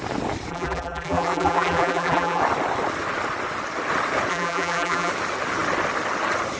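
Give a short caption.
Wind buffeting the microphone over small sea waves washing and breaking on a rocky shore, rising and falling in surges.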